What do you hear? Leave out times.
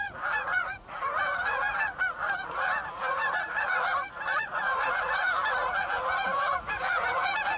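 A large flock of Canada geese honking and cackling, many overlapping calls.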